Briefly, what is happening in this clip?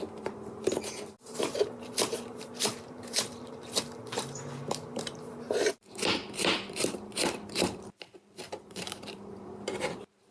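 Kitchen knife chopping cucumber and green onions on a wooden cutting board.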